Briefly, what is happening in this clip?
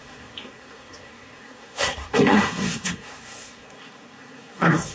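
Kitchen knife cutting an eggplant on a wooden cutting board.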